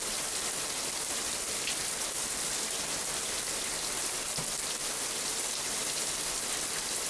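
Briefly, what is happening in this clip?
Shower running: a steady hiss of water spray falling in a shower stall.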